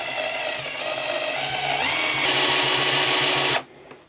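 Power drill with a small twist bit boring into the plastic shell of a Mystic 8 Ball. The motor whine rises in pitch about two seconds in, runs louder with a hiss for just over a second, then stops abruptly near the end.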